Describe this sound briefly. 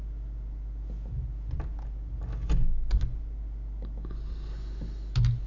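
Computer keyboard and mouse being used.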